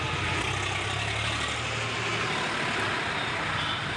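A motor vehicle engine running steadily close by, a low hum under the general noise of a busy crowd.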